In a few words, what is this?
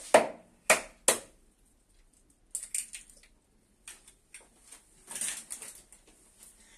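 egg cracking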